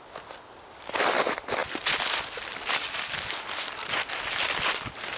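Footsteps crunching through snow and dry leaf litter on the forest floor, irregular steps beginning about a second in.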